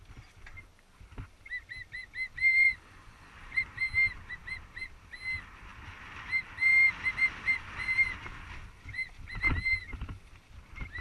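Mountain bike brakes squealing in many short, repeated high-pitched chirps at one steady pitch as the rider brakes on and off on a descent, over the hiss and rumble of tyres on dirt. A couple of heavier thumps from the bike hitting rocks come near the end.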